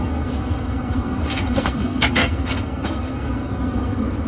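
Steady low rumble with four sharp clinks of utensils against a stainless stockpot, between about one and a half and two and a half seconds in.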